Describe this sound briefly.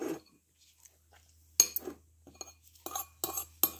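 A metal spoon scraping and clinking against a ceramic bowl as the last food is scooped out: a run of short, sharp clinks and scrapes, about nine in all, a few of them in quick pairs.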